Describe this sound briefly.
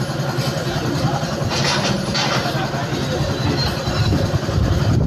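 Steady low mechanical rumble, like an engine running nearby.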